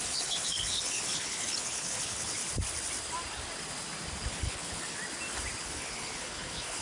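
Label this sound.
outdoor ambience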